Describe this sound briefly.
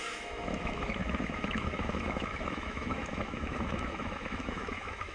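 Scuba diver breathing through a regulator underwater.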